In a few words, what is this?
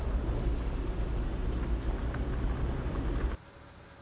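vehicle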